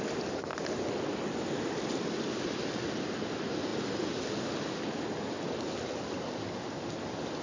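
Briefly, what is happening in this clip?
Fast river water rushing steadily over rocks and stones.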